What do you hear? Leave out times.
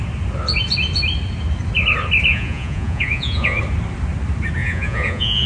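Birds chirping in short, repeated high calls throughout, over a steady low background rumble.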